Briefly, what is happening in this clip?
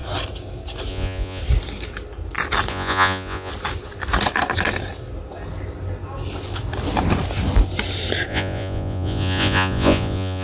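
Plastic binder card pages rustling and crinkling in short bursts as baseball cards are slid into the pockets, with a few light clicks.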